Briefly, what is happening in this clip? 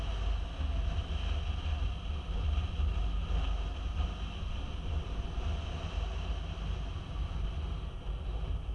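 Motorcycle underway at road speed: the engine's steady drone under heavy wind rumble on the bike-mounted microphone.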